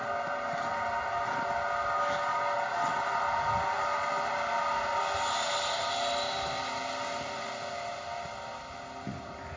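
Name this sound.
drone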